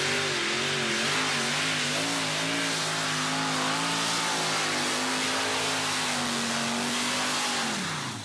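Multi-engine modified pulling tractor running at full throttle while pulling the brake sled. The engine note wavers for the first few seconds, holds steady, then falls away sharply near the end as the run ends.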